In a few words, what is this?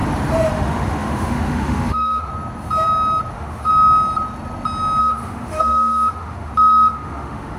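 garbage truck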